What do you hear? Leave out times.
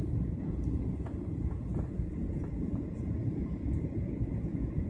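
Steady low rumble of a jet airliner in flight, heard from inside the passenger cabin: engine and airflow noise with a faint steady whine above it.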